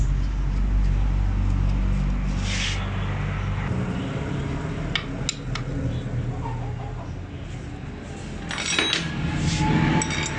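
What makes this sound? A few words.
metal tools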